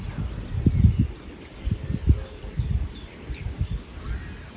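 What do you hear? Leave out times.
Wind buffeting the microphone in irregular low gusts on an open riverbank, with a faint, high insect chirp repeating at an even pace behind it.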